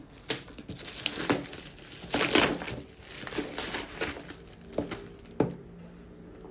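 Plastic bubble mailer crinkling and tearing as it is ripped open and pulled off a cardboard box, loudest about two and a half seconds in. Two short knocks follow near the end as the box is handled and set down.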